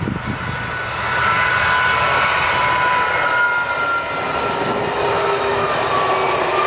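A passenger train hauled by ČD class 854 diesel railcars passing at speed: diesel engine noise and rolling wheels on the rails, with high whining tones that slowly slide lower in pitch as the train goes by.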